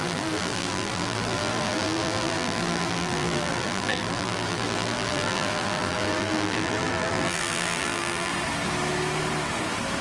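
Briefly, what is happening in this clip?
Passenger-cabin sound of a LiAZ 5292.22 city bus driving: its diesel engine running with the pitch rising and falling as it pulls away and shifts, over steady road noise.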